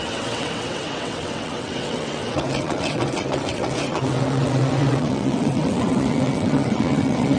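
Match-making factory machinery running: a steady mechanical hum, with a short spell of rapid clattering about two and a half seconds in and the hum shifting to a higher pitch about four and a half seconds in.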